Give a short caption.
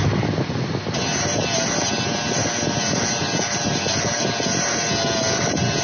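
Bench grinder running with a steady motor whine while the rusty steel housing of a starter motor is scrubbed against its spinning wheel to strip the rust. The scratchy hiss cuts out and comes back several times as the housing is lifted off and turned.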